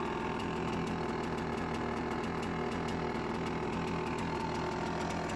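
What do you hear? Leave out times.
Kawasaki KXT 250 Tecate three-wheeler's liquid-cooled two-stroke single-cylinder engine idling steadily.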